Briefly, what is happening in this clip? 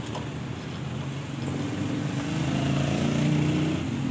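Background road traffic: motor vehicle engines running and passing.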